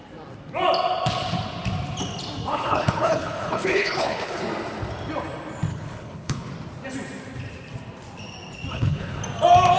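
Indoor volleyball rally in a large echoing hall: ball strikes and the squeak of players' shoes on the court, with players shouting throughout and a loud burst of shouting near the end as the point is won.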